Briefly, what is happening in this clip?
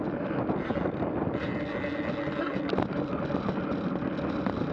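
Wind rushing over a bike-mounted Garmin VIRB action camera's microphone at about 20 mph, with the steady hum of road tyres on asphalt. Frequent short clicks and rattles run through it.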